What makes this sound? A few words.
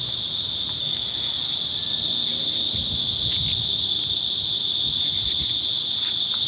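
insect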